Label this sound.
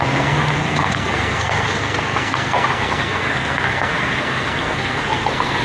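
towed trailer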